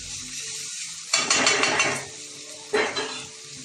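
Metal spoon stirring and scraping vegetables frying in a metal kadhai. There are two loud scrapes with sizzling, the first about a second long starting a little over a second in, the second shorter near the end.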